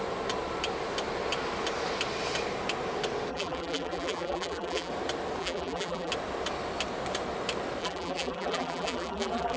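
Car interior noise: engine and tyres running on a wet road, with a steady ticking about three times a second.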